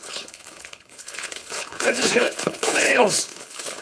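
Plastic wrapping on a model kit crinkling and tearing as it is pulled open, busier and louder in the second half.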